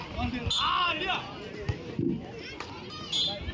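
A volleyball being struck and hitting the court, several sharp thumps amid shouting from players and spectators.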